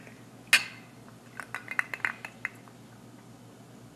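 Two rocks glasses clinking together once in a toast about a second in, a sharp chink with a short ring. This is followed by a run of small clicks of ice cubes against the glasses as the rum is sipped.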